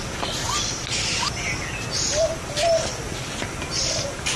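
Birds calling: short rising notes repeated every half second or so, two louder, lower notes about halfway through, and higher chirps. A few light clicks are mixed in.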